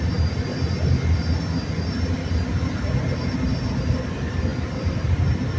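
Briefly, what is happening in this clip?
Boat engine running steadily at low speed, a continuous low rumble.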